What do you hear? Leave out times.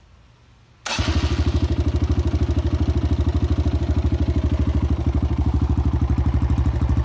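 2018 Kawasaki KLX140L's air-cooled single-cylinder four-stroke engine on a cold start: a click from the starter button.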